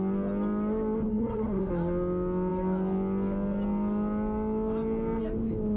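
Suzuki Swift rally car's four-cylinder engine pulling hard at high revs, heard from inside the cabin. Its pitch dips briefly about one and a half seconds in, climbs steadily under throttle, then falls near the end.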